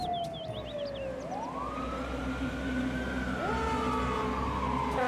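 Fire engine sirens wailing: a slow falling then rising wail that sinks again, joined about three and a half seconds in by a second siren rising and holding its pitch, over a low engine rumble.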